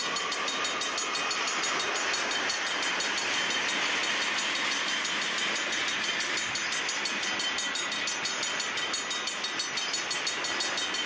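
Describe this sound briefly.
Freight cars of a passing mixed freight train (boxcars, a gondola, tank cars) rolling by close on their steel wheels: a steady rumble and rattle of wheels on rails.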